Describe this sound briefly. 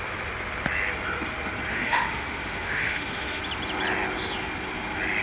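Steady mechanical hum from the electric drive of a blue tank bridge at a sewage treatment plant.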